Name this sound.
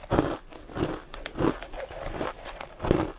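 ice chewing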